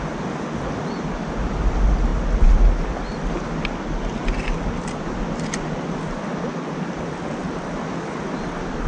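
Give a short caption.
Creek water rushing steadily over a shallow rocky riffle.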